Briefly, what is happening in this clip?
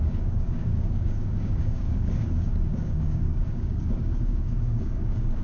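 City route bus running along the road, heard from inside near the front: a steady low rumble of engine and road noise.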